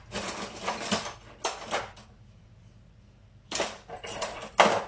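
Kitchen utensils and dishes clattering and knocking against each other, in two spells of handling with a short quiet pause between them.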